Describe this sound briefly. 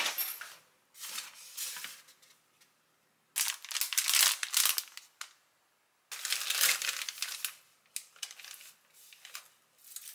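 Plastic grocery packaging rustling and crinkling in several separate bursts, with short quiet gaps between them, as groceries are pulled from a delivery bag and handled.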